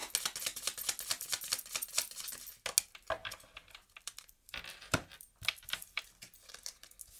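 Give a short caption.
A deck of Kipper fortune-telling cards being shuffled by hand: a steady run of quick papery clicks and riffles, broken by short pauses and a few louder snaps.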